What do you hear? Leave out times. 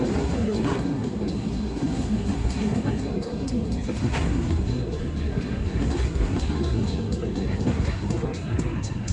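Freight cars rumbling and clacking over the grade crossing.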